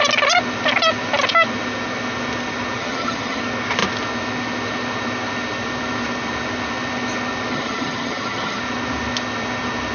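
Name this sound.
animal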